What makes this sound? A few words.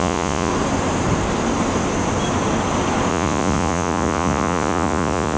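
diesel train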